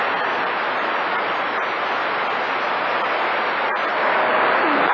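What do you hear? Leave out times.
CB radio receiver hiss and static on channel 28 with the squelch open between transmissions, a steady rushing noise.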